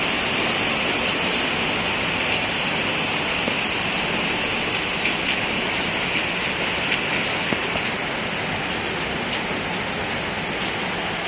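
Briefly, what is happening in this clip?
Steady rain falling, an even hiss with a few sharper drop taps here and there.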